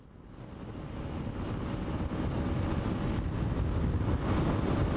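Motorcycle riding along a road, its engine running steadily under heavy wind noise on the microphone, fading in from silence over the first second.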